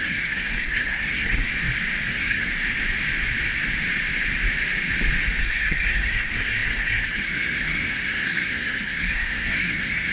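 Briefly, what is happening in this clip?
Steady rushing hiss of water cascading down a narrow cave passage, with a few soft low bumps.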